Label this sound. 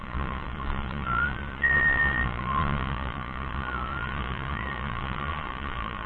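river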